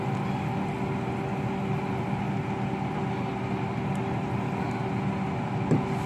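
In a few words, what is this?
spoon in pot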